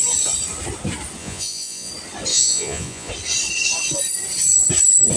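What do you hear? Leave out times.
Electric local train running: a low rumble of the carriage with irregular knocks from the wheels, and high, thin squeals from the wheels that come and go as the train takes a curve.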